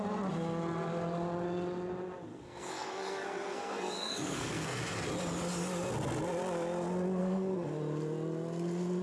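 Ford Fiesta rally car's turbocharged four-cylinder engine at high revs, its pitch climbing through each gear and dropping sharply at the upshifts. Tyres squeal partway through.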